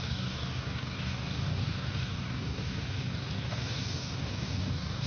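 Kubota DC-70 combine harvester's diesel engine running steadily with an even, low drone.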